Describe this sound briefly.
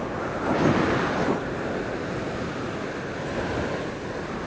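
Steady rush of wind over the microphone of a skydiver flying under an open parachute canopy.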